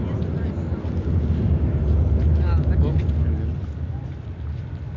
crossing the street with GPS phone, Aporee workshop
radio aporee sound tracks workshop GPS positioning walk part 4